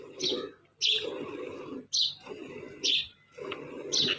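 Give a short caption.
Milk squirting from a cow's teats into a stainless steel pot during hand milking.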